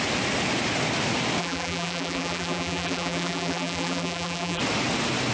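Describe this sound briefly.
Stream water rushing and splashing down over rocks in small cascades, a steady roar of white water.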